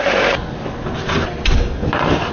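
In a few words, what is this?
blender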